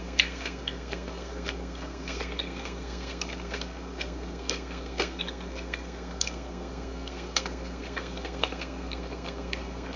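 Close-miked chewing of food, with scattered short clicks and smacks of mouth and spoon, over a steady low hum.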